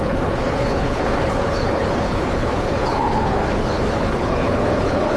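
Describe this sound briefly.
A cargo ship's machinery running steadily alongside the lock wall: a constant drone with a steady mid-pitched hum.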